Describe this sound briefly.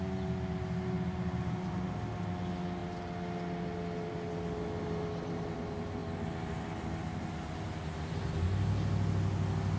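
Federal Signal Model 5A outdoor warning siren winding down after its alert, several tones sliding slowly lower in pitch.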